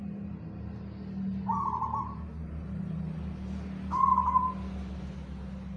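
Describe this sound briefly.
A caged zebra dove (perkutut) cooing.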